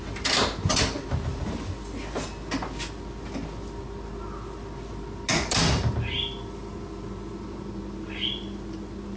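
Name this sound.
cupboard door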